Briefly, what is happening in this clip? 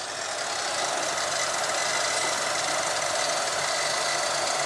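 2400 W Yamasu YMS-355-1 abrasive cut-off saw with a 355 mm disc, grinding continuously through square steel tubing.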